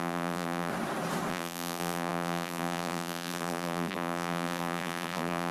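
A sheet of A4 paper being folded and creased by hand: soft paper rustles and a few small ticks as fingers press the folds, over a steady low hum.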